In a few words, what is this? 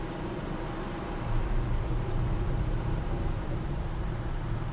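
car engine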